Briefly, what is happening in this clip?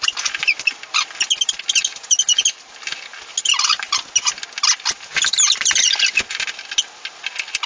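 Sped-up timelapse audio: an unbroken, rapid stream of high-pitched squeaks, chirps and clicks with no low sound at all. It is room sound from play with cardboard jigsaw pieces on a wooden floor, played back many times too fast.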